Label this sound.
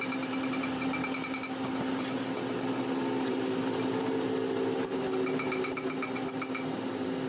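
lathe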